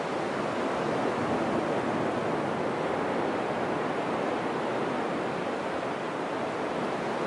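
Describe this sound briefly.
Sea of Japan surf breaking and washing up a flat sandy beach.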